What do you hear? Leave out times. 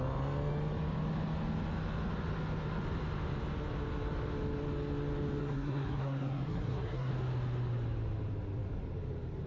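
Honda CB1000R's inline-four engine under way with wind rush.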